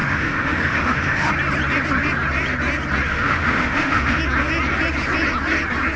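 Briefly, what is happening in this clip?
A large flock of domestic ducks, Pekins among them, quacking together: a steady, overlapping chatter of many birds without a break.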